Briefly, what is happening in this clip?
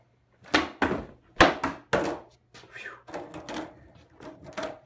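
Skateboard attempts on concrete.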